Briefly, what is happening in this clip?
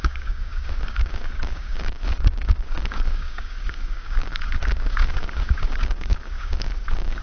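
Wind rumbling over an action camera's microphone as a mountain bike rides down a rocky dirt trail. Frequent clicks and knocks come from the bike rattling over rocks and ruts.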